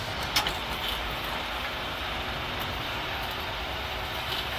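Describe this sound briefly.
Lorry engine running steadily to drive a truck-mounted hydraulic loader crane as it hoists a sheep carcass on a chain.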